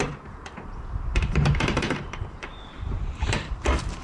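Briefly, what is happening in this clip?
A scattering of light clicks and taps from hands working the latch of a metal storage locker door.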